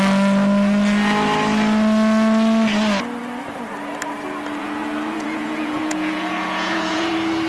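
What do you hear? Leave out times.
Rally car engine under hard acceleration.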